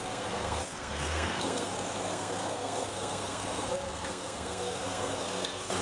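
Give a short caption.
Chilli sambal sizzling as it fries in a wok, with a metal ladle scraping and clinking against the wok as it is stirred. Underneath runs a steady low mechanical hum.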